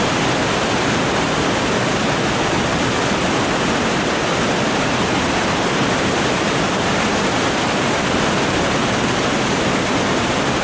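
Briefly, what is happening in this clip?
Box Canyon Falls pouring into its rock pool.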